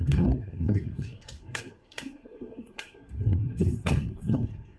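Plastic screen bezel of an HP Pavilion laptop being pried off the display lid by hand. It gives a string of sharp, irregular clicks as its clips snap free, with dull handling thumps and rubbing in between.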